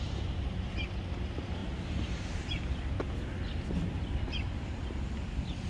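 Small birds chirping now and then, short high calls every second or two, over a steady low rumble.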